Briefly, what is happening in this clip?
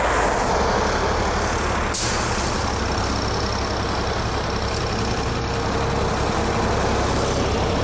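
A diesel city bus running as it pulls away, with a steady low engine rumble.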